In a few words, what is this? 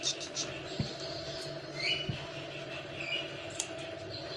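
nail clippers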